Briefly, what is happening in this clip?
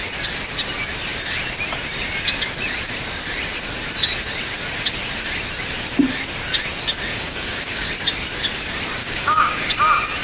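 Countryside ambience of insects.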